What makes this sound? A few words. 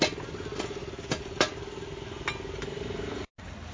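spatula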